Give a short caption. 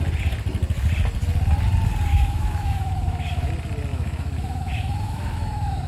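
Bajaj Discover single-cylinder motorcycle running at low revs while it picks its way, loaded, over a rough rocky dirt track. A wavering whine rises and falls with the throttle, and the sound fades as the bike moves away.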